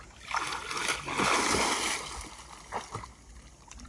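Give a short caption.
Water splashing and sloshing in irregular bursts.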